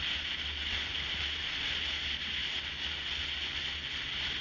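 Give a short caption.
Honda VTR1000 V-twin motorcycle running at a steady cruising speed: a low engine drone under heavy wind noise on the microphone.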